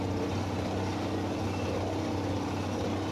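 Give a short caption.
Stationary diesel engine running at a steady speed and driving a compost and grass chopper, a constant, even hum with no changes in speed.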